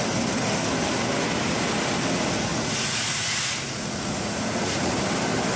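Shotcrete spraying from a hose nozzle onto a steel-mesh-covered wall: a loud, steady rush of air-blown concrete, with a brighter hiss for about a second partway through.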